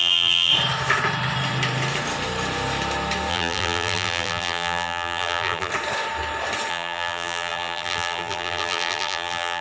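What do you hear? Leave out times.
Wooden ghani oil press (chekka ganuga) running as its wooden pestle crushes groundnuts in the bowl: a steady mechanical hum with a constant whine and grating.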